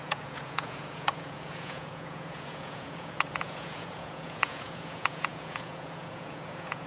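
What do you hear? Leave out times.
Insects singing outdoors in summer vegetation: one steady, high-pitched drone, with scattered short clicks over it.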